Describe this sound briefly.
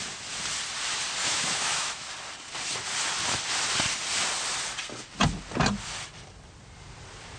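Sleeping bag and clothing rustling as someone moves about in the back of a car, broken by several sharp clicks and knocks.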